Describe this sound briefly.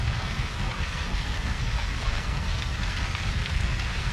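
Garden koi pond's waterfall and babbling brook: water pouring and trickling steadily.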